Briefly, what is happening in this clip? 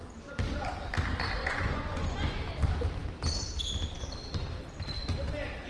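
Basketball game in a reverberant gymnasium: a basketball bouncing on a hardwood court in irregular knocks, under players' and spectators' shouts and chatter.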